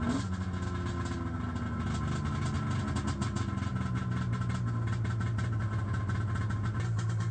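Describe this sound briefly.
Arctic Cat M7 snowmobile's two-stroke twin with twin pipes, freshly started and running at a fast idle, blipped with the throttle.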